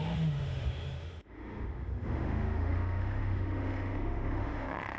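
Off-road race buggies' engines running and revving. The sound breaks off suddenly about one and a half seconds in, then several engines carry on together with a steady low drone and wavering revs.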